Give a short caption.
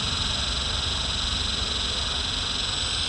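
Align T-Rex 550E electric RC helicopter.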